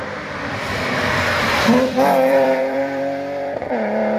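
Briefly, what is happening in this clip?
Rally car engine at full throttle.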